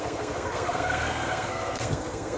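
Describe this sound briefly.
Motorcycle engine running at low speed on a rough dirt trail, its pitch rising and falling with the throttle.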